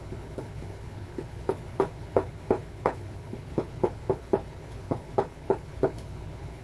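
Leather battery case tapped repeatedly against the edge of a wooden block: a run of sharp knocks, about three a second, starting faintly and then strong for a few seconds before stopping near the end. The tapping works the old battery loose from the case.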